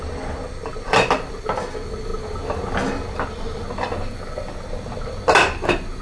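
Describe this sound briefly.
Metal cooking-pot lid clanking against the pot as it is fitted and pressed shut.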